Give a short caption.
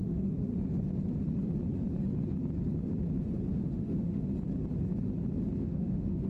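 Airbus A320 cabin during the takeoff roll: jet engines at takeoff power give a loud, steady rumble.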